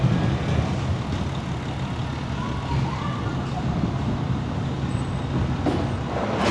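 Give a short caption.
Outdoor traffic ambience.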